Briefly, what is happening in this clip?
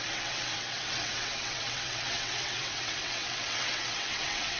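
Wravor band sawmill running and cutting through a log, a steady hiss of blade in wood over a low motor hum.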